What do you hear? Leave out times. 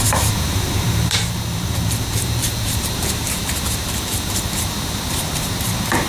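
Stiff paintbrush scrubbing and dabbing a wet, watered-down paint wash into rough plaster rock castings.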